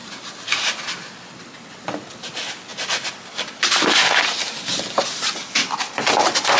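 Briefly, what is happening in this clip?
Irregular short swishes and rustles of paper and thread as a soft-cover journal's chain stitch is sewn and pulled tight by hand, with quieter stretches between.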